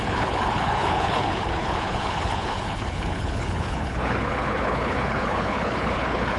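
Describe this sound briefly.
Heavy MAN prime movers with diesel engines running, driving past while hauling race-car transporter trailers, with engine and tyre noise, in a few clips joined one after another so the sound changes abruptly several times.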